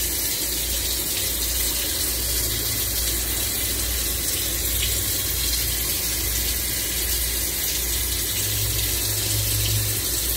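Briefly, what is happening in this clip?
Steady rushing noise like running water, with a faint low hum that pulses evenly beneath it.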